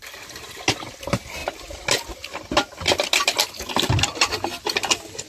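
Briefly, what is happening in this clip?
Irregular series of quick clicks and knocks.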